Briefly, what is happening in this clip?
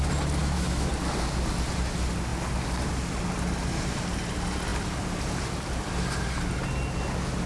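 A boat's engine running with a steady low drone, over a wash of water and wind noise.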